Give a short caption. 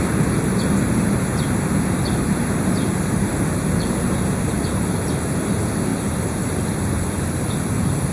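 Steady outdoor background noise.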